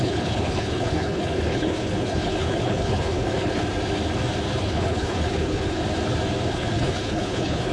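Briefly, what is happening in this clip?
Cheap electric drill running steadily, driving a bicycle chain round a homemade chain cleaner so that the chain runs rattling over its roller and metal brush. A bit noisy, with the drill's hum under the chain's clatter.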